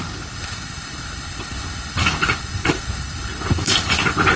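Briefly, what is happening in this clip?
K'nex plastic rods and connectors clicking and rattling as they are handled and snapped together.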